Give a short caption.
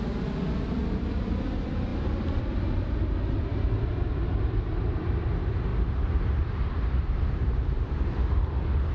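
Jet engines of a four-engine airliner climbing away.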